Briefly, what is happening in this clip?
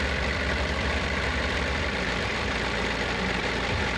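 An engine idling steadily.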